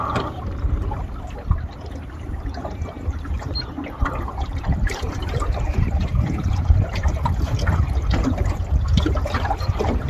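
Water splashing and slapping against the aluminium hull of a small boat under way, with a steady low rumble of wind and motion underneath.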